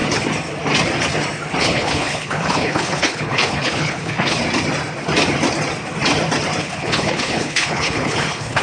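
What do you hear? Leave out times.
Corrugated cardboard partition assembly machine running.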